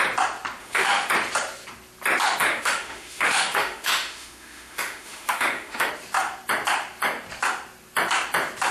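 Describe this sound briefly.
Table tennis rally.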